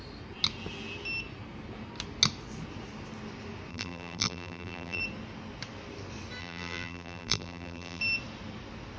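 MeterGlobal EC-770 coating thickness gauge taking repeated readings on a standard plastic film: sharp clicks as the probe is set down on the film, and three short high beeps as the gauge registers a measurement.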